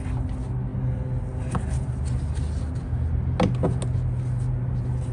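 Plastic air filter housing lid being handled and pressed into place, making a few light clicks and knocks, with a louder double knock about three and a half seconds in, over a steady low hum.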